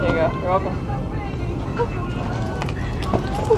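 People talking, mostly in the first second, over the low background noise of a shop.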